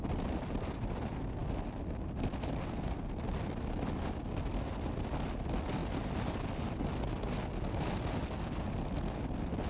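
Steady, loud wind noise buffeting the microphone of a vehicle moving at highway speed, mixed with road noise.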